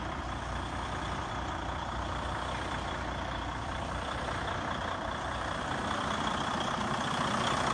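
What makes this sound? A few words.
truck engine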